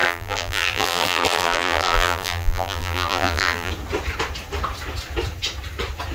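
Plastic treat bag crinkling for about a second and a half, then scattered faint ticks.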